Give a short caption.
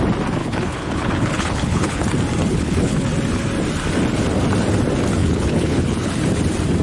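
Wind rushing over the microphone along with road noise from a moving car, as a steady low rumbling rush.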